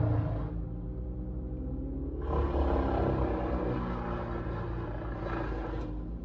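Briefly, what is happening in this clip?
Diesel engine of a tracked excavator running under hydraulic load as its grapple boom swings and clamps a log, heard from the operator's seat.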